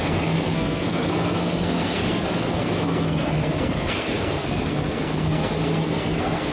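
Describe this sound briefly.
Machinery of a rotary milking parlour running: a steady mechanical hum with a low tone that fades in and out, and a few sharp clicks.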